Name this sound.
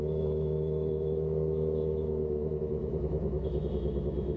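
motorcycle engine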